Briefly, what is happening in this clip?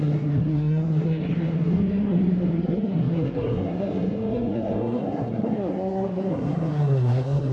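Peugeot 306 hatchback's engine revving up and down as it is driven hard through the corners of a circuit, with tyres squealing in the later part.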